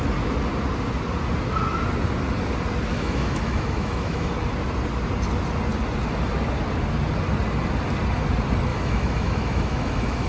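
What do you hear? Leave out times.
Steady city street traffic noise.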